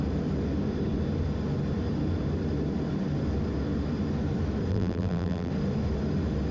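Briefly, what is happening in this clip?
Jet engines of an EA-18G Growler, its twin General Electric F414 turbofans, running steadily as heard from the cockpit on a carrier deck. The sound is a loud, unbroken deep rumble with a faint high whine above it.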